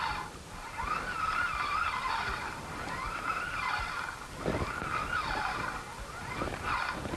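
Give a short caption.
Spinning reel being cranked at an even pace during a lure retrieve, giving a wavering whir.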